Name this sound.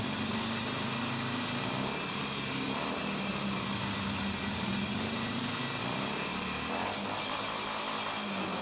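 motorcycle engine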